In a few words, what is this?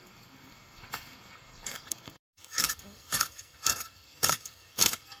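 knocking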